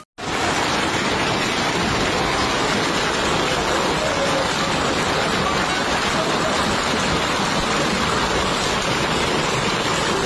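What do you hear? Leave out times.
Hailstones hitting a hard surface, a dense clatter of many separate hits.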